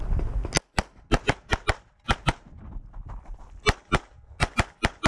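Walther PDP Steel Frame 9mm pistol fired rapidly, about fourteen shots mostly in quick pairs (two per target), with a pause of over a second midway.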